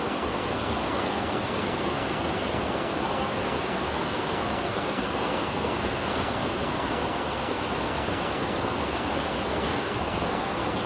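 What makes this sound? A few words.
creek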